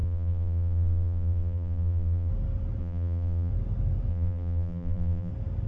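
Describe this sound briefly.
Steady low rumble of tyre and engine noise heard inside a moving car's cabin, with a faint constant whine over it.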